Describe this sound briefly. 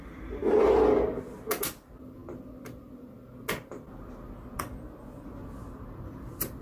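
Magnetic balls clicking and snapping against one another as sheets of them are folded and pressed onto a block. There are many sharp, irregular clicks throughout.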